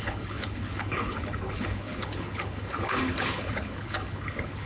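Several dogs lapping milk from steel bowls: a busy run of small wet licks and ticks, with one louder sudden sound about three seconds in.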